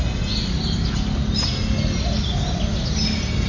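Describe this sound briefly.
Steady low background noise with faint, scattered bird chirps.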